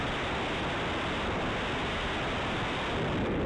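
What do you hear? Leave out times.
Loud, steady rush of airflow buffeting the onboard camera microphone of an Easystar II RC model plane in flight, with no clear motor tone above it.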